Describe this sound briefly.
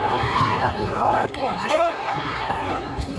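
Basketball game on a hardwood gym floor: the ball bouncing and sneakers squeaking in short sharp chirps as players run the court, over spectators' voices echoing in the gym.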